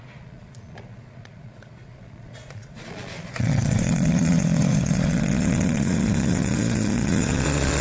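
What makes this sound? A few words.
brush cutter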